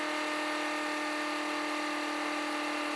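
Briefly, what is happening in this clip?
Homemade Rodin-coil pulse motor spinning at about 18,000 rpm with a steady whine. It is running only on its capacitor charge after the battery was disconnected, and is slowly running down.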